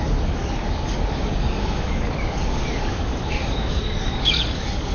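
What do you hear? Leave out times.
Outdoor garden ambience: scattered bird chirps and calls over a steady low background rumble.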